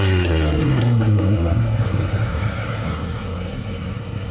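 Nissan Patrol GR engine working on an off-road climb. Its pitch eases down in the first second, then it runs on steadily and slowly fades.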